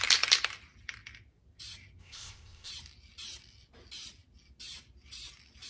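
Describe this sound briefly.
Aerosol can of carbon flash metallic black spray paint spraying.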